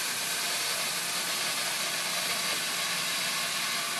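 Steady hiss of excess CO2 gas venting from the pressure relief valves of a freshly inflated liferaft.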